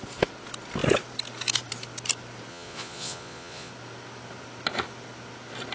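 Scattered small metal clicks and taps from a hand screwdriver being handled and its bit changed, then the tip settling into a screw on an opened hard drive. The clicks are irregular, busiest in the first half, with a sharper click at the very end.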